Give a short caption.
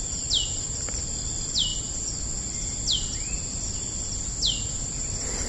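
Forest ambience: a steady high-pitched insect drone.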